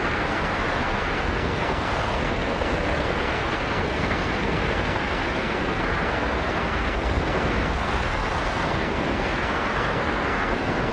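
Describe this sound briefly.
Loud, steady rush of freefall wind buffeting the microphone of a skydiver's body-mounted camera.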